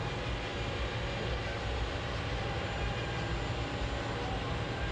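Heavy diesel engine of a Scania truck held at steady high revs during a burnout, a loud unbroken roar.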